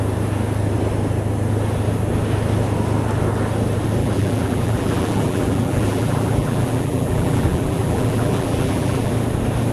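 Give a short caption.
Honda CB500X's parallel-twin engine running steadily under way, heard from on board with wind noise on the microphone.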